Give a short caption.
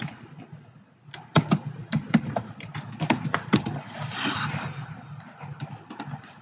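Typing on a computer keyboard: quick runs of key clicks broken by short pauses.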